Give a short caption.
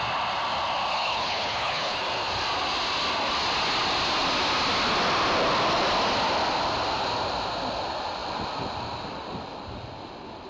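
Boeing 737 jet engines as the airliner passes low overhead on final approach to land.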